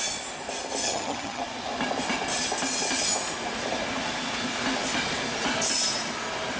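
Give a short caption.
A train passing close by on electrified main-line track.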